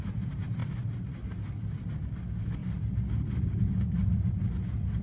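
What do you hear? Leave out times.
A steady low mechanical hum, like an engine or motor running, with a few faint light clicks.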